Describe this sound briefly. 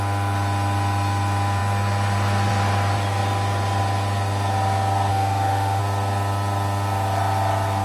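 SYIL 7 CNC milling machine cutting 45# steel under flood coolant.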